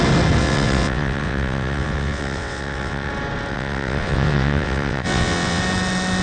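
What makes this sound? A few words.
model airplane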